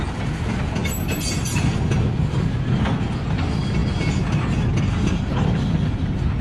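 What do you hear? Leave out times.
Freight train cars rolling past.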